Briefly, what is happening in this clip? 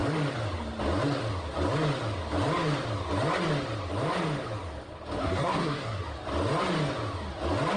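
Yamaha XJR400R's air-cooled inline-four engine revved.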